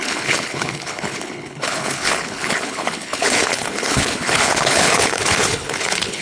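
Irregular crunching and rustling of footsteps on loose stones and dry debris. It gets louder and busier about three and a half seconds in.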